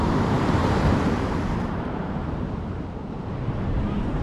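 Steady wash of breaking surf with wind rumbling on the microphone; the hiss thins out suddenly about one and a half seconds in.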